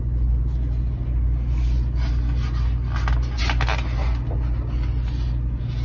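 Page of a hardcover picture book being handled and turned: paper rustling and sliding from about two seconds in until just past five, with a few sharper scrapes in the middle, over a steady low hum.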